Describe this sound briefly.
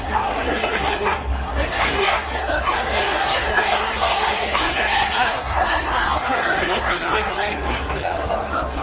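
Chatter of many overlapping voices, with no single clear speaker, over a steady low hum.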